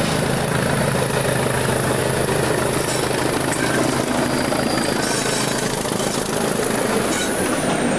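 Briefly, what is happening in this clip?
Class 20 diesel locomotive D8020's English Electric turbocharged engine pulling away with a train of coaches.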